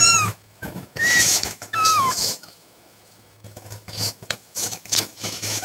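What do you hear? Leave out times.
Newborn kittens, a few hours old, giving thin, high-pitched mews.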